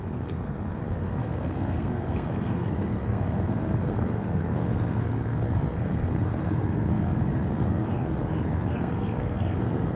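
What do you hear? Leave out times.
Insect trilling steadily: one unbroken high-pitched tone, over a low steady background rumble.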